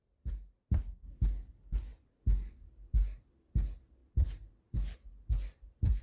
Sound effects > Human sounds and actions
Walking without shoes on the ground ... it´s either ´barefoot walking on a rug´ - or it´s ´walking with socks on a wooden ground´.